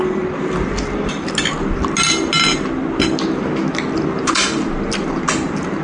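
A few sharp clinks of cutlery and crockery on a plate, with eating sounds as food is picked up and eaten with the fingers.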